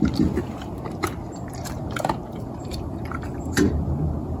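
Newfoundland dog crunching kibble from his bowl: irregular, sharp crunches a second or so apart, the loudest near the end.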